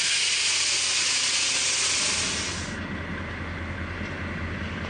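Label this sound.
truck air brake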